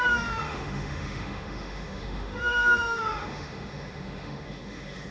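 Domestic cat meowing twice at a closed door, crying to have it opened. Each meow is a long call of about a second that drops in pitch at the end.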